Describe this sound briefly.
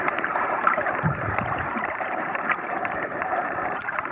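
Underwater water noise picked up by a submerged camera: a steady muffled hiss, with a few low whooshes of moving water and faint scattered clicks.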